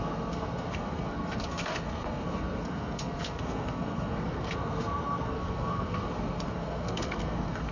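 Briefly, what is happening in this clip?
Lock picks working in a lock: scattered small clicks, about ten in all at uneven intervals, over a steady background hum.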